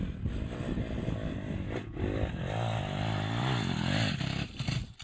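StompR 140cc pit bike's single-cylinder engine revving hard, its pitch climbing and falling away in the middle, then easing off near the end.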